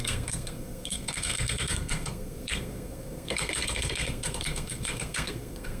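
Computer keyboard typing in quick runs of keystrokes separated by short pauses.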